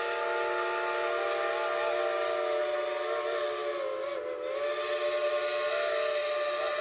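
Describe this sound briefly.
Several steam locomotive whistles blowing together in overlapping chords of different pitches over a steady steam hiss, each sliding in pitch as it opens or closes.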